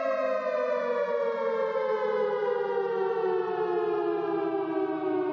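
A siren-like wail with many overtones, held without a break and sliding slowly and steadily down in pitch.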